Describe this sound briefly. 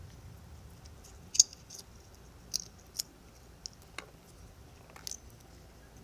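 Cat crunching popcorn: scattered sharp, crisp crunches at irregular intervals.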